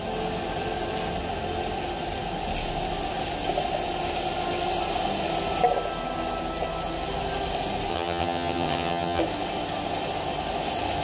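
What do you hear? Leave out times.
A pan of chicken, onions and rice sizzling steadily on the stove. A few knocks against the metal pan.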